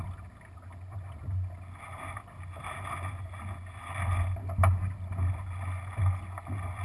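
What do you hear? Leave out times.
Lightning sailboat sailing upwind, water rushing and washing along the hull, with wind buffeting the deck-mounted microphone in a steady low rumble. A few sharp knocks come through.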